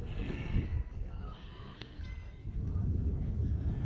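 High-pitched children's voices shouting several drawn-out cheers or calls, one after another, over wind rumble on the microphone.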